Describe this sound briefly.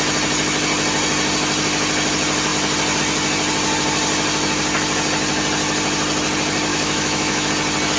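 Engine driving a bandsaw mill running steadily at an even pitch, without load while a log is loaded onto the carriage and the blade is not cutting.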